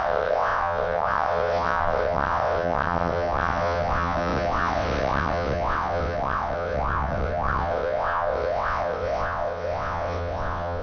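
Fire engine siren wailing in fast rising-and-falling sweeps, a little under two a second, which cuts off suddenly about ten and a half seconds in.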